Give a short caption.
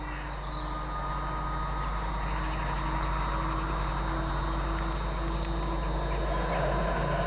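Diesel locomotive, Class 70 No. 70010, approaching from a distance: a steady engine drone that grows louder throughout.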